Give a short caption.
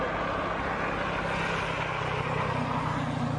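Jet engines of a Boeing 787-9 at takeoff power during the takeoff roll.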